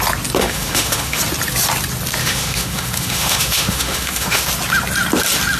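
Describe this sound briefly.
Siberian husky puppies licking at an ice cream cone, with sharp wet clicks and smacks.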